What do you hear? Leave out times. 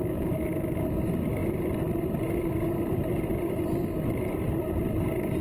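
Loud wind rush on the microphone of a bike-mounted action camera while riding, with a steady droning hum underneath that drifts slowly in pitch.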